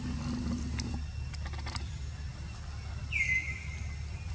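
A single high, whistle-like animal call about three seconds in, dipping briefly in pitch and then holding for about a second, over a steady low rumble and a few light clicks.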